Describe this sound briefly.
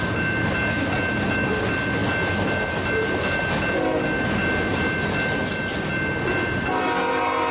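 Canadian Pacific freight train of covered grain hoppers rolling past, with wheels clacking over the rails. An approaching CP GE ES44AC diesel locomotive sounds its air horn.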